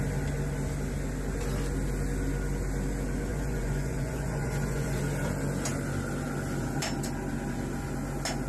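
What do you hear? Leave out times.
Burger patties sizzling on a charcoal grill over a steady mechanical hum.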